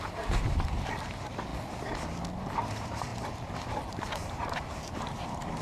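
Footsteps and a golden retriever's claws clicking on an asphalt street as it is walked on a leash, with a low thump about half a second in.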